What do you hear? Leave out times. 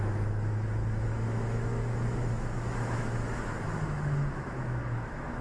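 Ford Fiesta ST's 1.6-litre turbocharged four-cylinder running hard under way on track, heard from inside the cabin with tyre and wind noise.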